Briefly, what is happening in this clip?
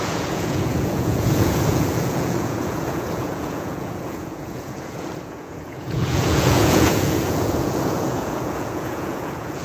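Small sea waves breaking and washing up a pebble beach, splashing against shoreline rocks. They come in surges.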